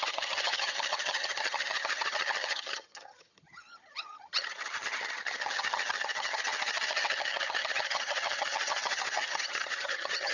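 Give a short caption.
Jagdterrier puppies yipping and whimpering.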